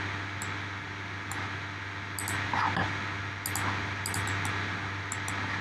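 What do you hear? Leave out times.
Scattered computer mouse and keyboard clicks over a faint steady hum.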